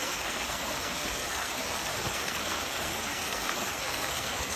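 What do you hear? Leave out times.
Mountain valley stream and a thin waterfall running over rock: a steady rush of water.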